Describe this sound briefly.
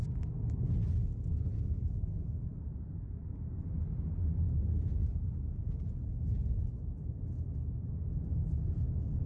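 Road rumble inside a moving car's cabin: the engine and tyres running at a steady cruising speed on a rural road.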